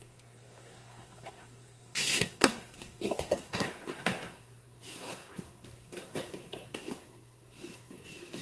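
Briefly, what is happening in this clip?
Light clicks and knocks from handling and movement.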